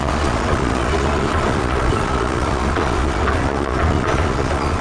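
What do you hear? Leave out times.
Narrow-gauge passenger coaches of a 15-inch gauge steam train rolling past on the rails.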